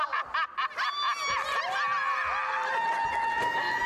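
A group laughing and cackling in quick bursts, then several long, steady, high held tones overlapping, like voices drawing out notes, from about a second in.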